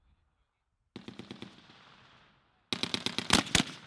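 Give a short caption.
M2 .50-caliber heavy machine gun firing short bursts of rapid shots.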